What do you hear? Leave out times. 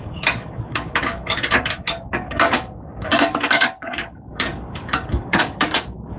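Ratchet head of a long torque wrench clicking in irregular runs as the handle is swung back and forth, tightening a bolt.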